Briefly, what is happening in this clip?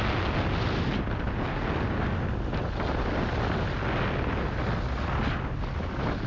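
Wind buffeting the microphone during a fast descent on snow, a steady low rushing.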